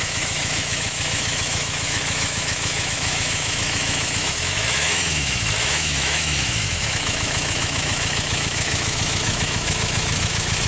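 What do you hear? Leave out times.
Four-cylinder car engine idling, rough and loud, with a steady hiss.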